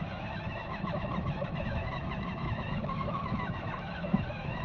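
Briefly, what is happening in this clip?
A 1/20-scale RADCLO 4WD RC rock-crawler truck running on its two small electric motors and geared drivetrain, driving over pine straw. The motor whine wavers up and down with the throttle.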